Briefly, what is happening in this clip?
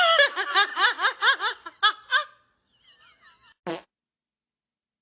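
A long, high, squeaky fart.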